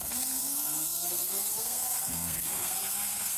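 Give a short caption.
Manual-transmission drag car making a full-throttle pass. The engine pitch climbs in each gear and drops back at each shift.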